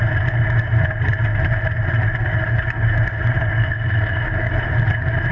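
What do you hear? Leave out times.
Off-road buggy's engine running steadily at speed, with a heavy rumble from the ride and wind on the onboard microphone. The engine note holds nearly constant throughout.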